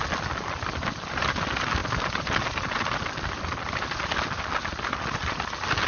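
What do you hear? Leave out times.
Roar of Niagara Falls and its wind-blown spray, heard over wind buffeting the microphone.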